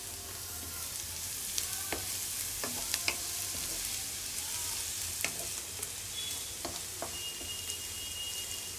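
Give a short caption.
Chopped garlic and green chillies frying in a nonstick kadai, with a steady sizzle and the scattered scrapes and taps of a wooden spatula stirring them.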